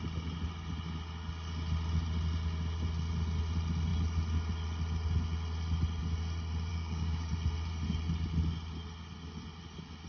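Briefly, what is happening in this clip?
John Deere 4955 tractor's six-cylinder diesel working under load while pulling a seed drill.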